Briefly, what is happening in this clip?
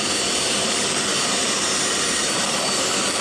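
Scarlett electric hand mixer running steadily, its twin beaters whisking eggs, sugar and oil in a ceramic bowl.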